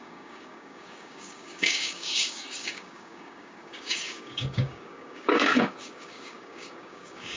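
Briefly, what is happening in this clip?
Hard plastic parts of an ultrasonic essential oil diffuser being handled. There is scraping and rustling.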